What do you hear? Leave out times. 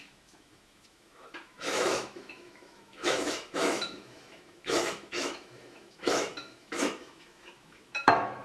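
Noodles being slurped from a bowl.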